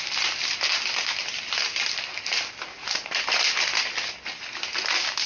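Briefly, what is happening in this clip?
Sheets of patterned flower-wrapping paper crinkling and rustling without a break as hands fold and gather them around a bouquet, full of small crackles.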